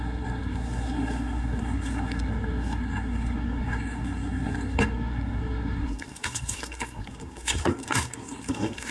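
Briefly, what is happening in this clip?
Wooden spoon stirring a thick creamy pasta sauce in a pot over a steady low hum, with a few sharp knocks of the spoon on the pot.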